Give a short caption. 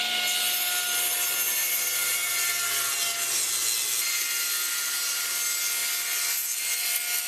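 Table saw running with a steady whine while ripping a strip of poplar.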